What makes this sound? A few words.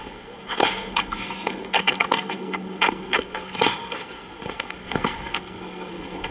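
tennis racket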